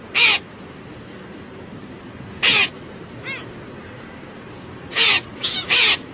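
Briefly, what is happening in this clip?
A crow cawing.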